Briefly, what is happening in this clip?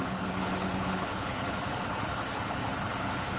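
Scania 113H truck's 11-litre straight-six diesel idling steadily.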